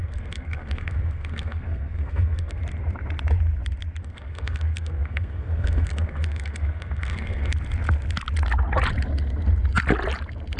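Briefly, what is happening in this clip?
Strong gusty wind buffeting the action camera's microphone with a constant heavy rumble, over water sloshing and splashing around the windsurf board and rig.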